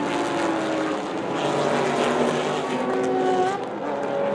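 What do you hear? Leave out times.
Racing car engines at speed going past trackside, their pitch rising and falling as they shift and pass.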